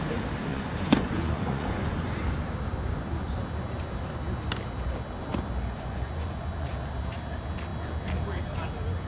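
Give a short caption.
Outdoor ballfield ambience.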